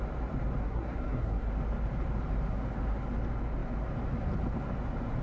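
Steady road noise and engine rumble inside a moving car's cabin at highway speed, a deep even rumble with no breaks.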